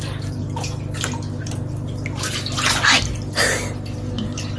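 Water sloshing and splashing in a hot tub as a child moves through it and surfaces, with two short splashes about three seconds in, over a steady low hum.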